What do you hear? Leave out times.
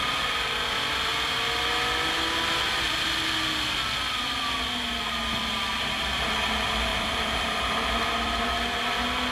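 Open-cockpit race car's engine heard from on board at racing speed, its revs climbing and falling again and again through the lap, over a steady rush of wind.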